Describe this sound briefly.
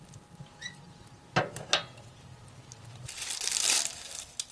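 Metal clanks and knocks from a cast-iron wood stove being tended.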